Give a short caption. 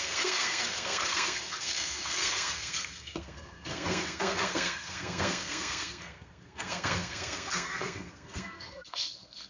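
Dense crackling and crunching as fingers press into a cup of fake snow.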